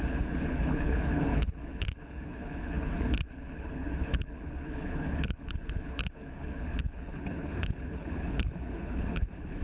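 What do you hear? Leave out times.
Wind rushing over a handlebar-mounted GoPro's microphone as a road bike descends at about 45 mph, a heavy steady rumble with frequent sharp knocks as the bike rolls over cracks in the pavement.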